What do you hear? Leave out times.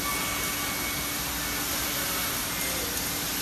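Steady hum and rumble of running industrial machinery in a shop.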